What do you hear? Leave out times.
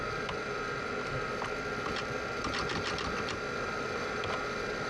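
Rapid typing on a computer keyboard: irregular key clicks over a steady hum.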